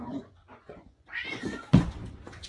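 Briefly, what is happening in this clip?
A boxer dog and a cat squaring off, with a run of short growling and yowling calls.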